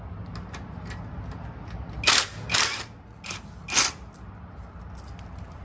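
Ratchet and socket clicking while a 10 mm screw is backed out: a few faint ticks, then four loud short ratcheting strokes in the middle.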